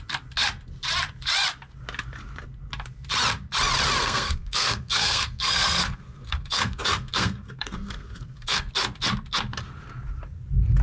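Cordless power driver run in many short trigger bursts and a few longer spins, turning the hose-clamp screw on the pump discharge pipe's rubber coupling to loosen it. A dull bump near the end.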